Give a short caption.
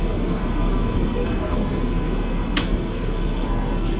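New York City subway train on the IRT Lexington Avenue Line, running with a steady, loud rumble.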